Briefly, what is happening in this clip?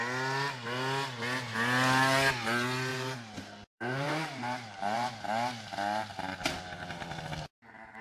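Aprilia SR scooter engine revving up and down over and over, its pitch rising and falling in quick swings as the throttle is worked to hold a wheelie.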